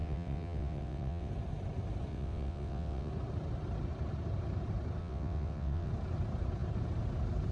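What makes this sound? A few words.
car engine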